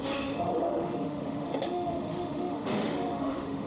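Diner room sound: other people's voices in the background over a steady low hum, with a sharp clink of tableware a little under two seconds in and a brief clatter about three seconds in.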